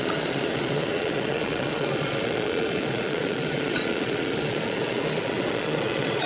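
Steady machine noise from construction work below the house, where asphalt is being broken up, running as an even hum. A spoon clinks lightly on a bowl a couple of times.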